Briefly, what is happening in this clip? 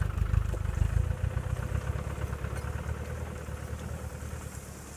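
A small four-wheel-drive vehicle's engine running as it pulls away, fading with distance.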